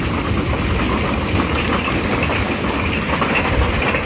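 Heavy rain and hail falling on a fifth-wheel RV, heard from inside as a dense, steady patter with a low rumble beneath it.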